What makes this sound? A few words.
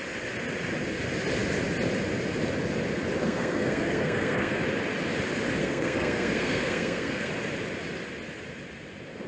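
wind and waves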